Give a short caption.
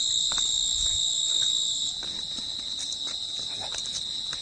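Insects shrilling in a steady, high-pitched drone.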